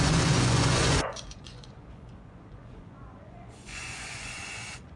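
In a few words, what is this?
spray can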